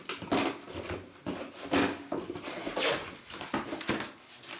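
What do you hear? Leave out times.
Cardboard shipping case and shrink-wrapped card boxes being handled.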